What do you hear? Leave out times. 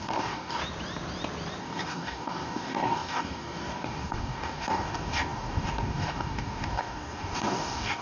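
Tennis ball struck by racquets in a baseline rally.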